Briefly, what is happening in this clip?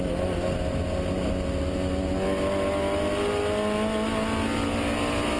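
Racing car's engine heard from inside the cockpit, running hard at speed. Its pitch climbs under throttle and drops sharply several times as the car shifts and slows into corners.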